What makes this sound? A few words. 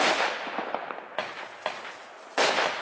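firework cake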